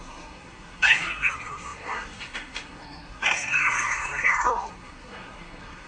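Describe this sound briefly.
A black-and-white cat meowing in long, drawn-out calls, each sliding down in pitch. Four meows in all.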